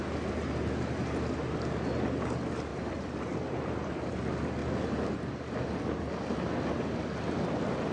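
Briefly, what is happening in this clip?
Wind buffeting the microphone over choppy river water, with a low steady rumble underneath from a passing Great Lakes bulk freighter.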